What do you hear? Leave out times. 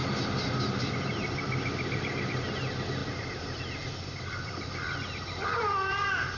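A low steady drone.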